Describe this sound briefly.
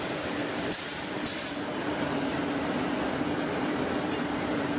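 Plywood edge-trimming saw (DD saw) running: its circular saws and roller feed make a loud, steady machine din with a constant hum.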